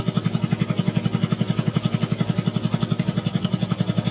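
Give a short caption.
Small boat's engine running steadily with a rapid, even putter.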